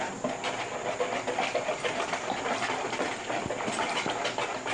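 A small wire whisk beating a thin barbecue sauce in a mixing bowl: a rapid, steady run of light clicks as the wires strike the bowl, with the liquid swishing.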